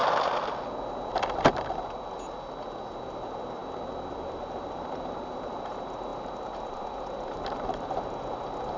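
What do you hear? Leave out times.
Rain falling hard on a Jeep Wrangler's roof and windshield with tyres hissing on the wet road, heard through a dashcam microphone inside the cab.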